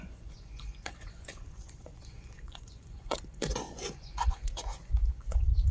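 A person chewing and biting food at the mouth, with scattered short crunches and wet clicks that come more often in the second half.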